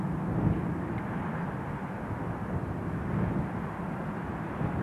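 Diesel locomotives running in a yard, a steady low engine rumble.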